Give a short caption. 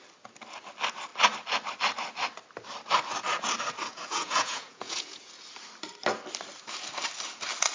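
A cardboard shipping box sealed with packing tape being opened by hand: irregular scraping, rubbing and tearing of tape and cardboard, with occasional sharp knocks as the box is handled.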